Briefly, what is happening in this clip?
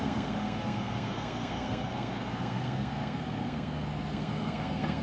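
JCB JS140 tracked excavator's diesel engine running under hydraulic load, its note rising and falling as the boom and bucket work through a dig-and-swing cycle.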